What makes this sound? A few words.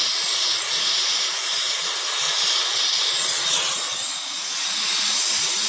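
brazing torch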